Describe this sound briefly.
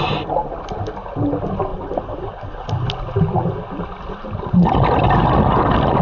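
Scuba diver breathing through a regulator underwater.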